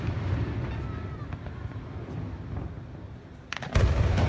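Aerial firework shells bursting. The rumbling echo of one burst dies away, then near the end come a couple of small cracks and a loud bang from the next shell, with rumbling echo after it.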